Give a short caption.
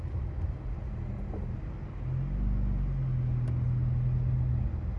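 Steady low rumble of a car driving on a snow-covered road, heard from inside the cabin: engine and tyre noise.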